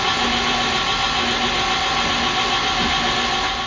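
KitchenAid stand mixer running steadily with its dough hook, kneading bread flour into a wet dough; a low, even motor hum that drops slightly near the end.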